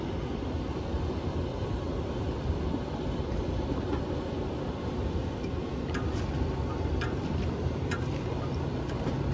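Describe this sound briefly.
Gas wok burner running steadily under a steel wok, with a few scattered sharp clinks of a metal ladle against the wok as noodles are stirred.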